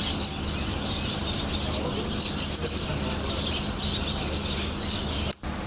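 Many caged parakeets chirping and chattering together, a dense continuous mass of high, short calls; it cuts off abruptly near the end.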